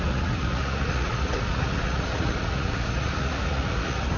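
A steady low engine-like rumble with a constant whine, unchanging throughout.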